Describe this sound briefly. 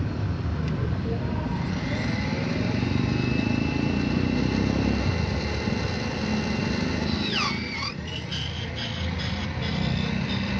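Key-duplicating machine's motor running with a steady whine over a constant mechanical hum.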